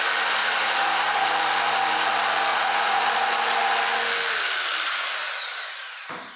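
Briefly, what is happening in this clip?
Jigsaw cutting through a pine board along a guide fence.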